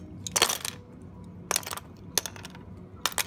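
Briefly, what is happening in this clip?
Wooden toy train cars dropping and tumbling onto brick paving, clattering in about five quick bursts of hard wooden knocks over a steady low hum.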